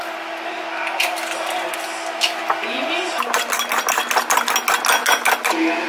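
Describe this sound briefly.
Eggs cracked against a ceramic bowl, a few separate sharp taps.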